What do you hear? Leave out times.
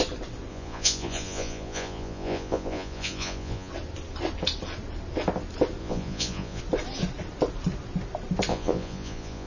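A person eating by hand: chewing with wet mouth noises and lip smacks, and fingers working rice and curry on a plate, heard as irregular small clicks and squelches.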